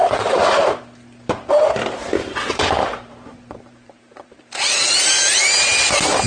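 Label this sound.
drill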